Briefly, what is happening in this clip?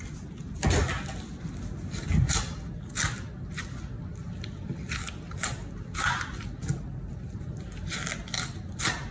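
Raw lamb being handled and cut on a wooden cutting board: irregular thuds and knocks as the meat and a large knife meet the board.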